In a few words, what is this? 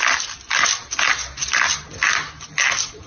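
spice grinder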